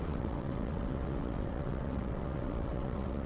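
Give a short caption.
Motorcycle engine accelerating.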